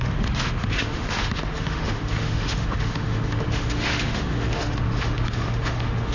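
A basketball bouncing on asphalt and players' sneakers scuffing and stepping, heard as sharp, irregular knocks over a steady low rumble.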